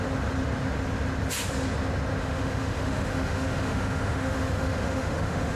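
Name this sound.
diesel locomotive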